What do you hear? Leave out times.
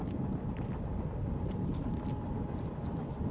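Wind buffeting the microphone.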